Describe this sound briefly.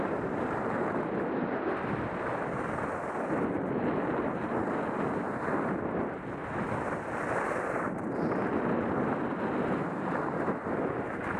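Wind rushing over a helmet-mounted camera's microphone during a downhill ski run, mixed with skis hissing on groomed snow.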